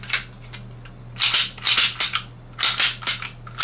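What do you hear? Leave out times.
Sharp metallic clacks of a Taurus PT99 (Beretta 92-style) airsoft gas pistol's slide being racked back and let fly forward by hand.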